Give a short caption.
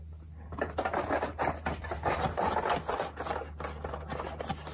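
Cardboard boxes being opened and torn, and LED tube lights and a light fixture being handled and set down, in a run of short clicks, rustles and knocks.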